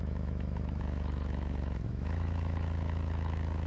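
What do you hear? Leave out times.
Ducati Scrambler 1100's air-cooled L-twin running through a Termignoni exhaust while riding, heard from on the bike. The engine note steps up and down in pitch several times as the throttle and revs change.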